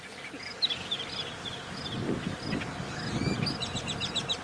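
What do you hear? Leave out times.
Wild birds singing and chirping.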